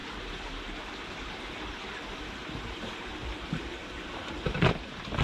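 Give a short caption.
Steady background hiss.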